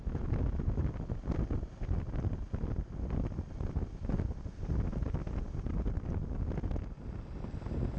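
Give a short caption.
Wind rushing and buffeting over the camera microphone of a BMW G650GS motorcycle riding at road speed, with the bike's engine and road noise under it.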